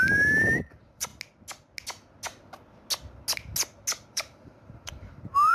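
Indian ringneck parakeet whistling: a short, loud, rising whistle just after the start, then a run of sharp clicks about three a second, then a second whistle sliding upward near the end.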